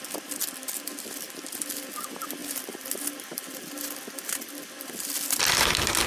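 Plastic cat-treat pouches and stick packets crinkling and rustling as they are handled, faint at first, then much louder with sharp crinkles from about five and a half seconds in.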